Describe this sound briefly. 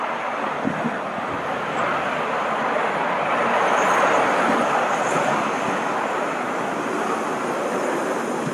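Miniature railway train running along the track, heard from on board the rear carriage: a steady running noise of the wheels on the rails, with a few sharp clicks as the wheels pass over rail joints.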